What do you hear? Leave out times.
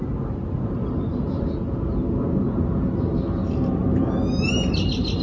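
Birds calling over a steady low outdoor rumble: scattered faint chirps.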